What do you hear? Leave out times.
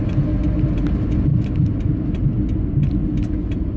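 Car driving on a paved road, heard from inside the cabin: a steady low rumble of road and engine noise with some low swells, and many faint, irregular sharp ticks.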